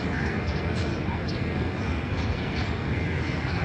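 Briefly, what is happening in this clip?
Outdoor background noise, a steady low rumble.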